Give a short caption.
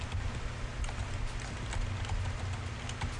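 Typing on a computer keyboard: irregular runs of quick key clicks over a steady low hum.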